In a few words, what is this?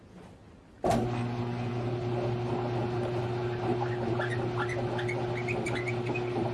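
drill press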